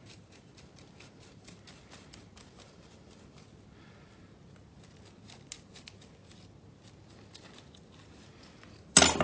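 Wooden stick picking and scratching through the soil and fine roots of an Elaeagnus ebbingei bonsai's root ball, a run of faint quick ticks. About nine seconds in comes a loud, rough rustling burst of under a second as the root ball is handled.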